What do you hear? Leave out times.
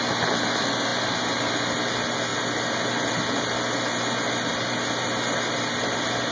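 Steady, even hiss of water running in the turtle tank, with no knocks or other distinct events.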